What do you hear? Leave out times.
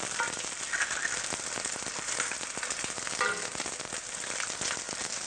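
Rice and salted fish frying in hot oil in an enameled cast-iron skillet: a steady sizzle with dense crackling. Raw eggs are cracked into the pan to fry.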